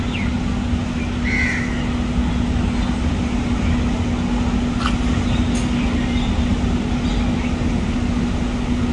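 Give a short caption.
Steady low rumble of background traffic with a constant hum, and a few short bird chirps.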